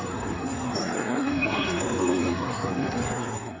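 Steady motor-vehicle and traffic noise, a running engine's low hum under a hiss, fading out at the very end.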